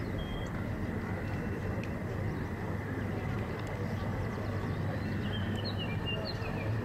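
Steady outdoor background noise on an open field, with a few short, high chirps about five and a half seconds in.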